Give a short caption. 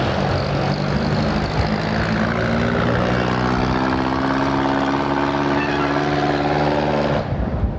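Motor-vehicle traffic.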